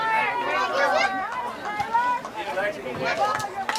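Overlapping chatter of several people talking over one another near the microphone, with a sharp knock near the end.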